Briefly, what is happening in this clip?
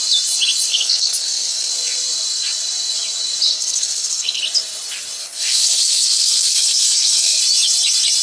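Dense, shrill chorus of forest insects trilling steadily, with a few short chirps on top.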